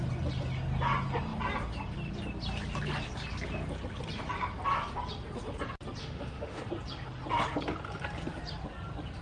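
Chickens clucking, short separate calls scattered through, several of them close together in the first half.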